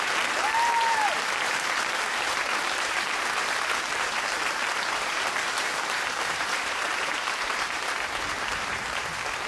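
A crowd applauding, a dense steady clapping that slowly fades toward the end.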